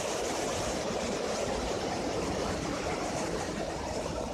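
Steady rush of running water, slowly fading.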